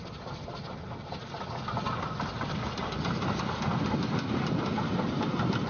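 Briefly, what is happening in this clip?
A steam locomotive hauling a train of passenger coaches approaches and passes.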